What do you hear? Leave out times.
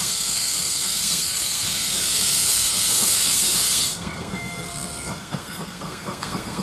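JNR Class C11 tank steam locomotive (C11 171) working toward the listener with a run of steady exhaust chuffs.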